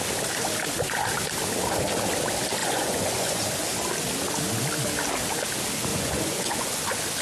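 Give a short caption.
Hands and legs working through shallow muddy water and grass: soft sloshing and squelching with scattered small splashes and clicks.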